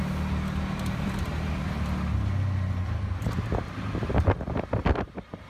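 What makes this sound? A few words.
auto-rickshaw engine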